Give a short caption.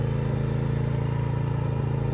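Two-wheel walking tractor's engine running steadily under load as it drives a Berta rotary plow through the soil.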